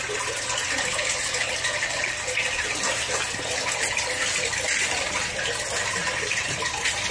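Steady running water, with a few light clicks, the loudest about four and a half seconds in.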